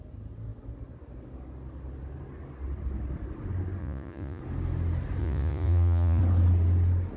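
A road vehicle passing close by, its tyre and engine noise building to a peak about six and a half seconds in and then dropping away. Wind buffets the microphone with a low rumble.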